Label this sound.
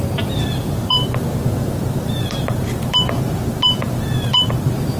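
metal detector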